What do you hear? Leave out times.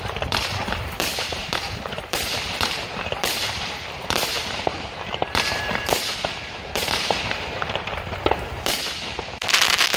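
Aerial fireworks going off: a steady run of sharp bangs and pops.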